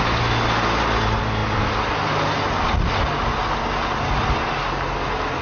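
Diesel engine of a semi tractor pulling a tanker trailer at low speed, a steady hum that slowly fades as the truck moves away. A brief clunk comes about two and a half seconds in.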